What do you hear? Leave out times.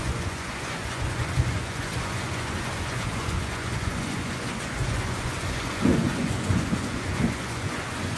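Steady rain falling.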